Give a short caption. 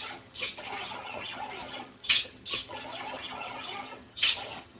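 4xiDraw pen plotter at work.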